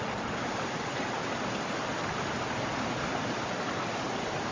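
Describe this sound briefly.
Shallow rainwater runoff in a normally dry ravine bed (rambla) rushing and splashing over stones and gravel: a steady, unbroken rush of running water.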